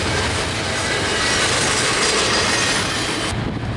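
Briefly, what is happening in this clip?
Double-stack intermodal freight cars rolling past, a steady rumble of steel wheels on rail with a faint squeal and clickety-clack.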